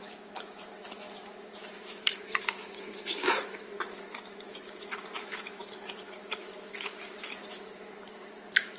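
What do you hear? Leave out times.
A person chewing spicy stir-fried pork cartilage close to the microphone: irregular crunchy clicks as the gristle is bitten.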